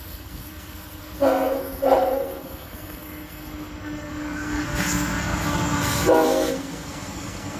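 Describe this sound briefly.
Norfolk Southern ET44AC locomotive horn sounding several blasts as the train nears.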